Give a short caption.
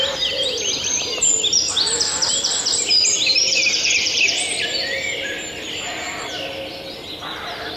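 A chorus of small songbirds singing and chirping together.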